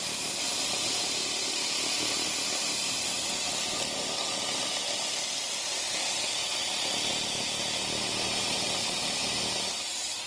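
Pulsed laser cleaner ablating carbon buildup and grime off an engine cylinder head as the beam is swept over it: a loud, steady, high hiss.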